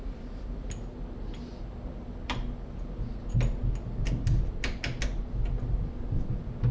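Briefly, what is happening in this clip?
A few light clicks and knocks as the shop-made lathe duplicator's follower pin is handled.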